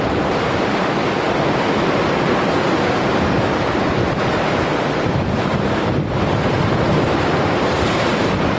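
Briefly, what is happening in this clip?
Lake waves washing with wind buffeting the microphone.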